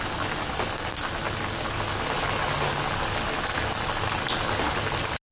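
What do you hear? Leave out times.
Vermicelli-coated vegetable cutlets deep-frying in hot oil in a kadai.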